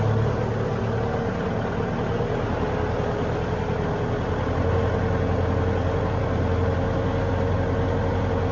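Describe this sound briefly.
Kubota M6040SU tractor's diesel engine running steadily under load as it pulls a disc harrow through a wet paddy field.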